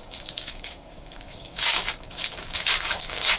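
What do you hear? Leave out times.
Foil wrapper of a Panini Select basketball card pack being crinkled and torn open.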